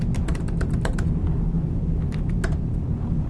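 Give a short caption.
Typing on a computer keyboard.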